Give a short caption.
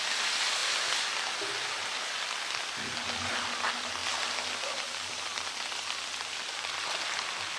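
Steady rain falling on wet rock and water, an even hiss.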